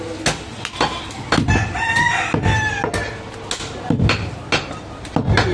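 A cleaver chopping mutton on a wooden chopping block, about two sharp chops a second. Around the middle a drawn-out animal call is heard in the background.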